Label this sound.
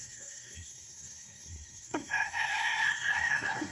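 rooster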